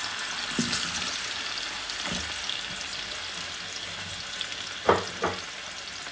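Raw potato cubes sizzling in hot oil in a frying pan just after being tipped in, a steady hiss that eases slightly. Two brief noises about four and a half seconds in.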